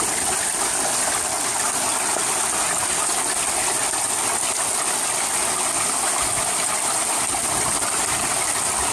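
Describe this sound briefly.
Steady rain falling on an asphalt-shingle roof and gutter, a continuous even hiss, with a few sharp taps of single drops.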